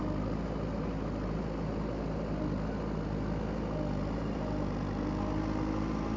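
JCB backhoe loader's diesel engine running steadily as the front loader bucket digs into a soil pile and lifts a load. The engine sound drops away abruptly near the end.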